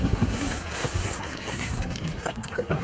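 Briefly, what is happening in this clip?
Wind buffeting the microphone over sea water and a small boat's hull noise, the loudness rising and falling in gusts.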